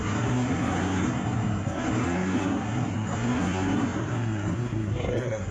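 Honda Supra X125's 125 cc single-cylinder four-stroke engine revved up and back down three times, with the cluster in neutral.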